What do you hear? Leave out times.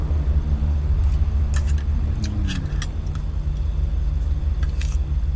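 A steady low motor hum.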